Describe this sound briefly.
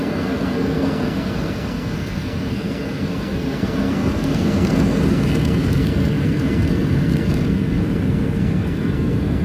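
Boeing 737-700's CFM56-7B jet engines heard from inside the cabin, first a steady low hum at taxi power.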